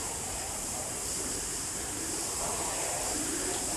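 Steady rushing background noise of a cattle shed, with faint voices murmuring in the second half.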